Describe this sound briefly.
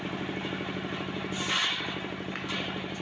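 Large engine-driven circular saw bench ripping rain tree (trembesi) timber: a high cutting hiss over the steady beat of the engine.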